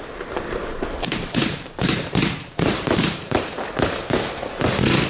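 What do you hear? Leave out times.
Primed Pyrotechnics consumer barrage cakes firing close by in quick succession.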